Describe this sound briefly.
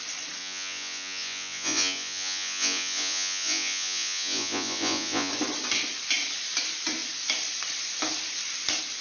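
Chopped onion and capsicum sizzling in oil in a black kadai.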